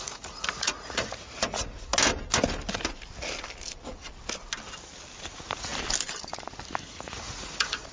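Irregular clicks and rustles of a bait catapult being loaded with maggots from a bait box, with a sharper clatter about two seconds in.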